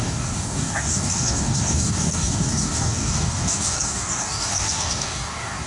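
Small birds chirping in quick high notes, with a fast trill about four and a half seconds in, over a steady low rumble.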